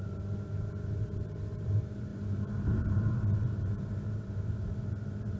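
Renault Clio RS R27's 2.0-litre four-cylinder engine pulling hard, heard from inside the cabin, holding almost the same pitch throughout, with a low road rumble beneath it.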